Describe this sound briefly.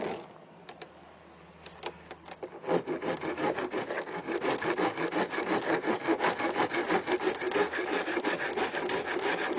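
Steel hand file rasping hardened epoxy drips off an epoxy-coated FRP boat hull. A few scattered scrapes and a short rub come first.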